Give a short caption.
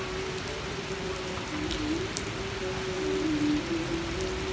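Steady rain falling on wet asphalt pavement, with sharp ticks from single drops landing close by. A low, wavering hum runs underneath.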